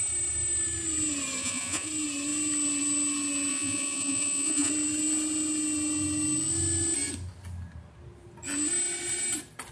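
Power drill/driver driving a screw, its motor whining steadily for about seven seconds. The pitch drops briefly under load about two seconds in. It stops, then gives a second short burst about nine seconds in.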